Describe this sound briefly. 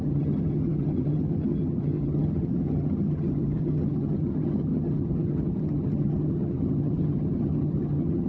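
Jet airliner engines at takeoff thrust, heard from inside the passenger cabin as the plane lifts off and climbs: a loud, steady, deep rush of noise.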